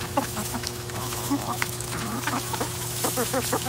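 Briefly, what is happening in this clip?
Backyard chicken flock clucking softly while feeding.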